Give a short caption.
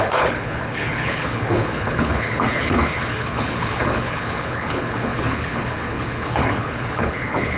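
Wooden spatula stirring frying tomatoes and onions in a metal saucepan, with a few sharp knocks of the spatula against the pot.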